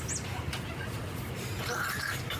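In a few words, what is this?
bird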